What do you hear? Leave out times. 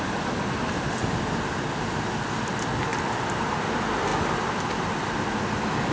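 Steady road and engine noise heard from inside the cabin of a car driving along a town street.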